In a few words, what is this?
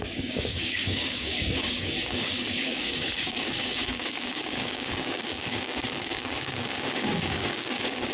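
rice in sand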